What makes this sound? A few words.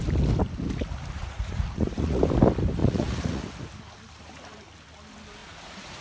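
wind and waves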